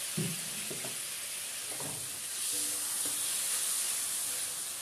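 Spice paste sizzling in a kadai after a splash of water, while a metal spatula stirs it and knocks against the pan a few times. The sizzle grows louder a little past halfway through.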